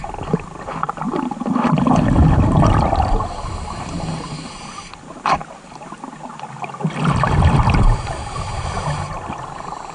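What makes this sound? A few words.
underwater noise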